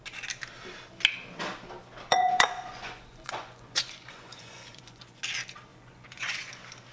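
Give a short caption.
Raw eggs cracked one after another against a glass mixing bowl.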